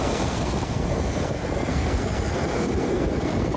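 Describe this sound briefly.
Surf breaking on a sandy ocean beach, steady and loud, with wind buffeting the microphone.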